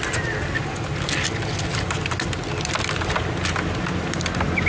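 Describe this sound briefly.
Ducklings pecking at feed in a plastic dish: many sharp clicks of bills against the dish and feed, with short high peeps here and there.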